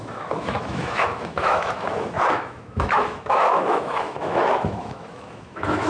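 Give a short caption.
A flat trowel scraping cement-based feather-finish floor patch across a wooden subfloor in repeated strokes.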